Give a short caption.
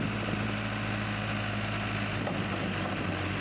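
Case 580M Series II backhoe's four-cylinder diesel engine running steadily, its speed stepping up and down a few times as the machine is worked.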